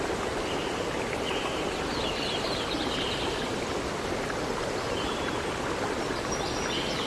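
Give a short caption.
Steady rushing noise like running water, with bird-like chirps coming and going in groups.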